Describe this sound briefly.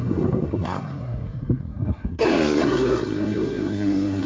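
Tao Tao DB17 125 cc dirt bike's single-cylinder four-stroke engine running under a rider, its pitch rising and falling several times as the throttle is opened and closed while the bike rides past.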